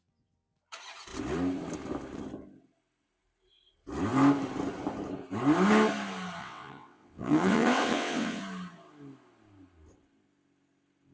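BMW M240i's B58 3.0-litre turbocharged inline-six revving: a short burst about a second in, then three sharp revs, each rising and falling in pitch, with moments of silence between them. It settles to a steady idle near the end.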